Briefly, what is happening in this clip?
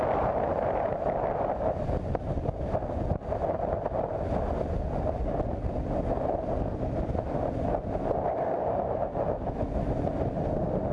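Adventure motorcycle riding along a dirt road at a steady speed, its engine running under wind noise on the microphone.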